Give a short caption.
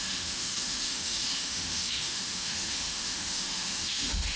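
Handheld shower running, its spray hissing onto tiled walls.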